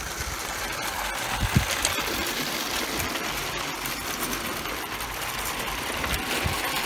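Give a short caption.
Vintage Bassett-Lowke O gauge tinplate model of an LMS Class 2P locomotive running with a train of Hornby tinplate wagons: a steady mechanical running rattle with scattered clicks, growing louder as the train draws near and passes.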